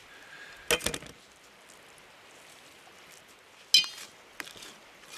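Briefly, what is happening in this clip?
Metal spoon and pot clinking against a stainless steel camp plate while instant oatmeal is mixed and stirred.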